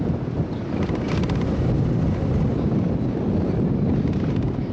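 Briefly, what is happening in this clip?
Wind buffeting the microphone with a steady low rumble, over outdoor street noise, with a couple of brief clicking rattles.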